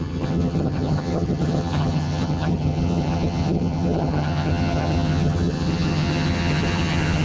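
Quad bike (ATV) engines running loud and steady as a group of quads passes, with wind on the microphone. A muezzin's call to prayer wavers faintly in the background about halfway through.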